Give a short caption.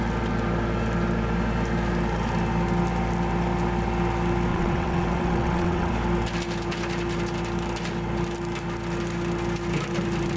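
Kubota compact tractor's engine running steadily under load as its rear rotary mower cuts through tall weeds and brush, with frequent crackling and snapping of stems being chopped.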